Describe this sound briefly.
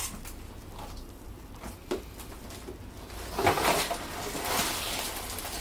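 A box cutter scraping through a cardboard box's seal, with a few sharp clicks and taps as the carton is handled and opened.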